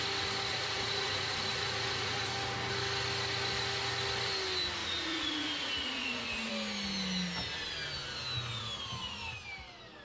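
Circular saw mounted under a board as an improvised table saw, running at a steady speed with a high whine. About four and a half seconds in it is switched off and the whine falls steadily in pitch as the blade spins down over about five seconds.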